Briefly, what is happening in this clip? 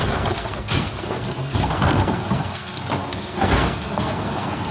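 Mack MRU garbage truck with a McNeilus rear-loader body: trash carts are banged empty into the rear hopper, with repeated knocks and clatter. Later the truck's diesel engine rises and falls in pitch as it pulls away.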